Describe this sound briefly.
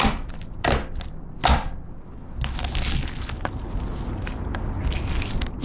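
Thick slime loaded with small crunchy bits being kneaded, poked and stretched by hand, giving sharp clicking pops and crackles.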